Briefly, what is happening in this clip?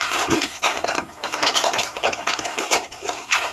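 Thin clear plastic orchid pot crinkling and crackling as hands flex it and work the roots free through its holes, with rustling of bark and substrate.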